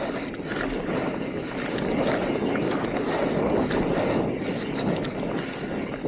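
Mountain bike descending a dirt and rock trail at speed: a steady rush of tyre noise over the ground and wind on the microphone, with scattered small clicks and rattles from the bike.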